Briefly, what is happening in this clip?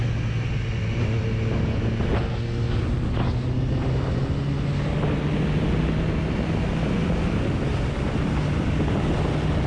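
BMW S1000RR's inline-four engine running at steady road speed, with wind rushing over the onboard microphone.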